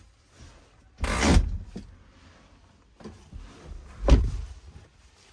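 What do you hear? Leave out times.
Tata Punch car doors being opened and shut.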